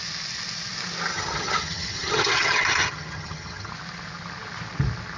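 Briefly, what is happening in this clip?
Tomato-onion masala sizzling in a hot pan.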